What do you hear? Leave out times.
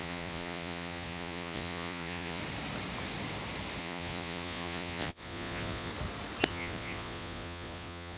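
Insects calling: a steady, high-pitched pulsing trill.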